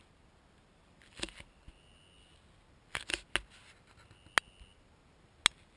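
Sharp clicks and knocks of a handheld action camera being moved and handled, scattered through, the loudest two near the end. Behind them, faint short buzzing calls from the woods' crickets and tree frogs, heard twice.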